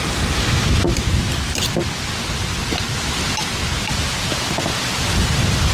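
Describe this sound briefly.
Scattered light clicks and taps from handling food and utensils while seasoning chicken.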